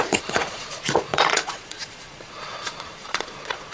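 Small metal pieces and tools clinking and clicking as they are picked up and handled: a quick cluster of clinks in the first second and a half, the loudest about one and a half seconds in, then a few faint ticks.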